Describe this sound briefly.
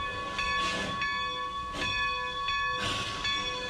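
A steam locomotive pulling out.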